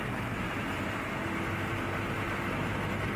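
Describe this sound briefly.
Steady engine and tyre noise from inside a moving car's cabin.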